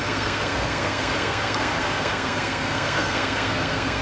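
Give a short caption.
Steady low background rumble.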